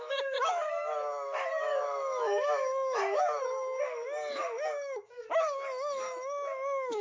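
Greyhounds rooing: a long, wavering, howl-like call that keeps sliding down in pitch and swelling again, with a short break about four and a half seconds in.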